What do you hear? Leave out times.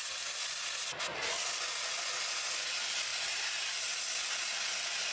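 Gas torch flame hissing steadily as it heats the painted sheet steel of a metal sculpture.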